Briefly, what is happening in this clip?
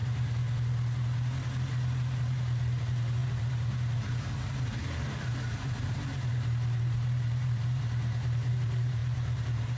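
Suzuki GSX1100 Katana's air-cooled inline-four engine idling steadily on its first run after a total rebuild.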